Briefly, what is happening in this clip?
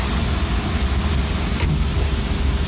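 Van engine and road noise heard from inside the cab while driving through rain on a wet road: a steady low rumble under a constant hiss from tyres and rain.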